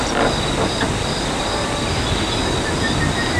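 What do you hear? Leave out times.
Insects chirping in a steady, evenly pulsing high tone over quiet outdoor ambience.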